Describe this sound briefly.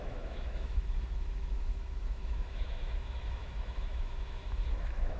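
Wind buffeting the microphone of an action camera carried aloft on a parasail: a low, irregular rumble.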